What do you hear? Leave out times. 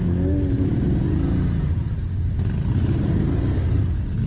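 Quad (ATV) engines running close by, their engine speed rising and falling as the throttle is worked.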